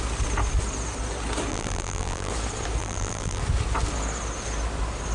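Insects trilling in short, high, rapidly pulsed bursts that repeat about once a second, over soft low thumps and rustles.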